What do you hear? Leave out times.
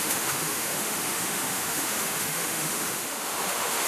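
Fast-flowing river rushing steadily past the bank as a continuous hiss of water.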